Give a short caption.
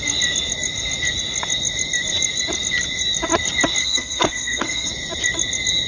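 Steady night chorus of calling frogs or insects: a continuous high, fast-pulsing trill with overtones, with a few sharp clicks scattered through it.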